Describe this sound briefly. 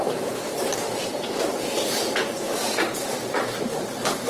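Running noise of a passenger train heard inside the carriage: a steady rumble with a low hum.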